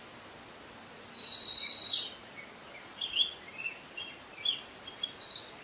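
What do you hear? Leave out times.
Songbirds singing.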